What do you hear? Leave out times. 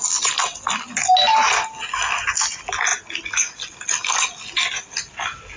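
Close-miked eating by hand: fingers squishing and mixing rice with mutton curry on a plate, and wet chewing, a dense irregular run of small clicks and smacks.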